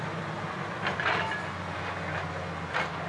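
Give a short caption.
Tracked JCB excavator's diesel engine running steadily as it digs.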